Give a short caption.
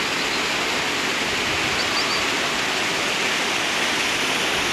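Steady rushing water, an even hiss with no change in level.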